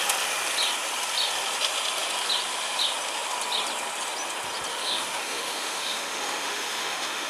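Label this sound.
bird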